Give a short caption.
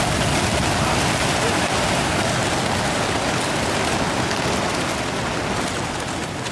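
A large flock of chukar partridges flushing and flying around a netted pen: a dense whirring of many wingbeats that starts suddenly and slowly fades away.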